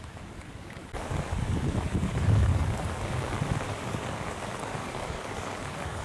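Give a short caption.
Steady heavy rain falling.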